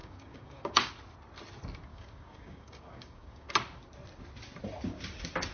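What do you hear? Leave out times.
Sharp clicks and taps from the pet flap of a screen door as a dog pushes through it and the flap swings back against its frame: three single clacks.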